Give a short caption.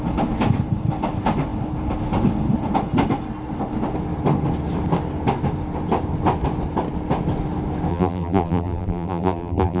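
Diesel multiple unit train heard from on board while running: a steady engine and traction drone with a held tone, and wheels clicking over rail joints.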